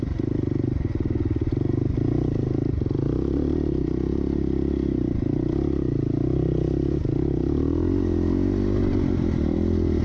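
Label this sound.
motorcycle engine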